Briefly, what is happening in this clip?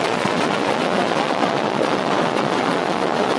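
Rockfall crashing down a snowy mountain face.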